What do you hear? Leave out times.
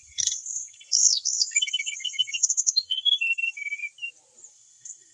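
Brown-chested jungle flycatcher singing without pause.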